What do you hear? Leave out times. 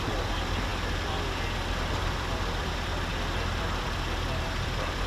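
Steady low hum of an idling vehicle engine, with faint voices in the background.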